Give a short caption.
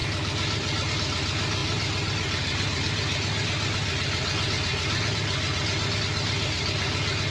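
Chevrolet 350 small-block V8, just freed from being seized, running with open pipes and no mufflers.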